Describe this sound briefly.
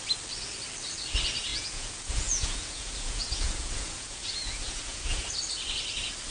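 Small songbirds chirping faintly, with short high calls scattered throughout.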